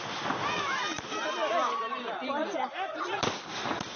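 Aerial fireworks going off, with a sharp bang about three and a half seconds in, under excited voices shouting and calling.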